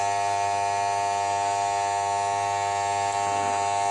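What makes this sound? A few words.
hair clipper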